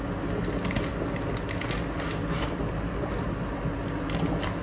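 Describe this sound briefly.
Cardboard cheese box and its foil wrapper being opened and handled: scattered crinkles and sharp clicks in clusters.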